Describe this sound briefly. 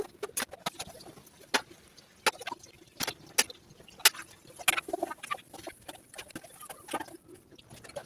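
Metal dishes and pots being washed by hand: irregular clinks and clanks as plates, bowls and pots are knocked together and set down, with some splashing water.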